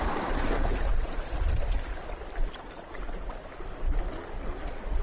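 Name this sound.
waves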